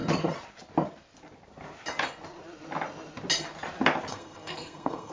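Plates, glasses and cutlery clinking and knocking on a table as it is being set: a string of short, irregular clicks and clatters.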